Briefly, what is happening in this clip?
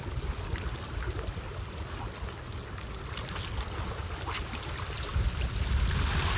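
Water sloshing and lapping over a low rumble, with a few small knocks.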